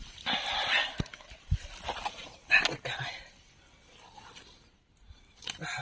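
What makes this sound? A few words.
fishing net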